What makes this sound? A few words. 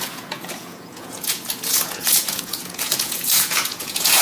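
card pack wrapper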